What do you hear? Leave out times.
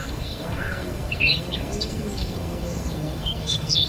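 Wild birds singing outdoors: many short chirps and trills from several birds overlapping.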